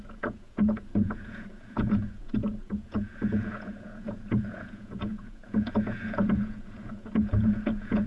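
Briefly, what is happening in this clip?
Hobie fishing kayak on the water.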